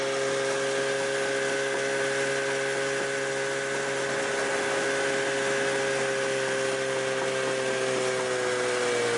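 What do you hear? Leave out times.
Bass boat's outboard motor running steadily.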